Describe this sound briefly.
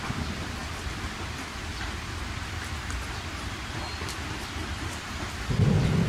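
Rain falling steadily as an even hiss.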